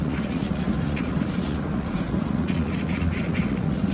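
Watercolour brush dabbing and stroking on textured watercolour paper: a series of faint, short scratchy strokes over a low steady hum.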